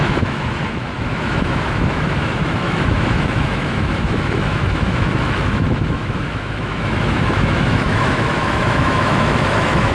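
Steady road and wind noise from a moving car, with a rumbling buffet of wind on the microphone. A faint steady whine comes in about seven and a half seconds in.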